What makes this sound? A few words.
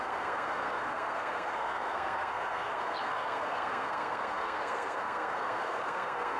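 songbird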